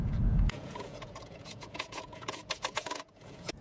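A brief low rumble, then scattered light clicks and taps from handling a wooden drawer.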